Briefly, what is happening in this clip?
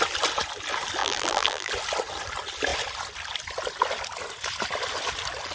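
Shallow muddy water splashing and sloshing as a large fish is grabbed and lifted out by hand, with irregular splashes throughout.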